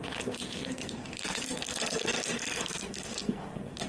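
Clear plastic packaging crinkling and clicking as two makeup markers are handled and pulled out of it: a busy run of small crackles and snaps.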